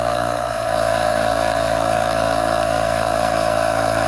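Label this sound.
tire inflator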